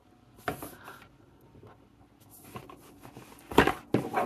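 Cardboard pen box being handled: a few light taps and clicks, then near the end a louder rustling scrape as the cardboard sleeve slides over the inner box.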